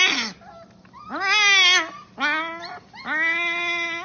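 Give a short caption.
Husky puppy howling and yelping in a string of about eight short, wavering calls that rise and fall in pitch.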